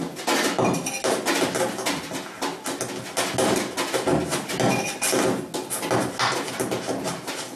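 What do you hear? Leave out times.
Free-improvised playing on a drum kit with drums and cymbals: a dense, irregular stream of small strikes, clicks and clatter with no steady beat.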